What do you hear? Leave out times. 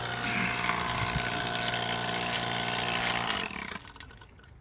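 Refrigeration vacuum pump running steadily while evacuating an air-conditioning system.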